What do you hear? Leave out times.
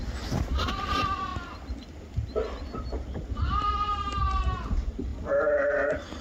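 Sheep bleating: three calls.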